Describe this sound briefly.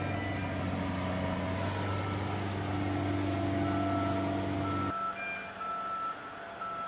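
Heavy multi-axle transporters' engines running with a steady drone, and a backup alarm beeping in an even series.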